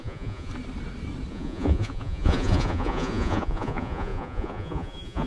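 Mountain bike descending a dirt and rock trail: tyres rolling and the bike rattling, with scattered sharp clicks. It gets loudest for a second or two around the middle.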